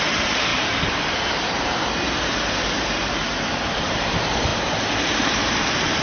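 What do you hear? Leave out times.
Irish Rail 22000 Class diesel multiple unit approaching at low speed.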